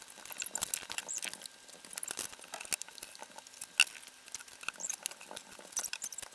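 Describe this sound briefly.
Sped-up sound of an IKEA Hemnes daybed being assembled: a fast, dense clatter of small clicks and knocks from boards, metal rails and hardware being handled.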